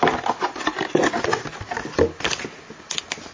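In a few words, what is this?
plastic bag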